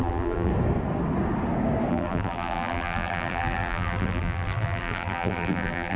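Wind buffeting the microphone: a loud, steady, fluctuating low rumble with no distinct pitch.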